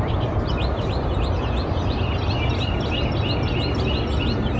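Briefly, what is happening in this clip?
Many songbirds chirping and singing in a dense chorus of short, quick notes over a steady low rumble.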